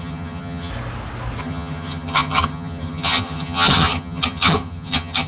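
Milwaukee cordless impact driver whining briefly about two and a half seconds in, driving a screw into a wooden board until just its point shows through. A string of sharp clicks and knocks follows.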